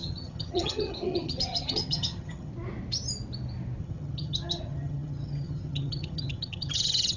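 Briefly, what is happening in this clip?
Himalayan (grey-crowned) goldfinch singing: a long run of rapid twittering and trills.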